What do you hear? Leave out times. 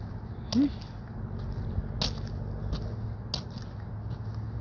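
Truck engine idling steadily.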